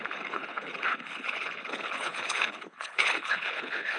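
Mountain bike rolling fast over a loose dirt and gravel trail: tyres crunching on grit with a continuous fine rattle and clatter from the bike. The noise briefly drops away about three seconds in, then resumes.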